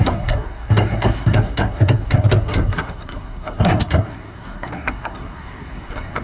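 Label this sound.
car door lock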